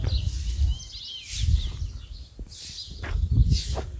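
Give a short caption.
Outdoor ambience: short bird chirps and calls over a low, uneven rumble.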